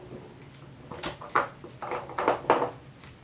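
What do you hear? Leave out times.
Poodle eating its food.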